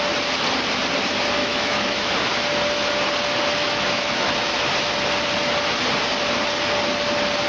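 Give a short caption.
Steady running noise of raisin processing machinery, conveyors and sorting equipment, a constant hiss-like din with a faint steady whine through it.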